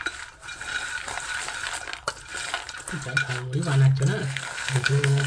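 A spoon mixing fried sweet corn kernels with spices in a bowl: a quick run of clinks and scraping against the bowl. A low voice sounds in the background from about halfway.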